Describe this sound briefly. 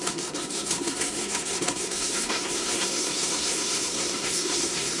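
Hand-sanding of a carbon road bike frame's paint.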